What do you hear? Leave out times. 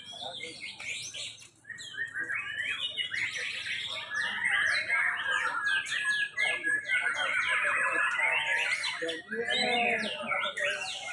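Many caged white-rumped shamas (murai batu) singing at once: overlapping fast whistled phrases and short sharp notes.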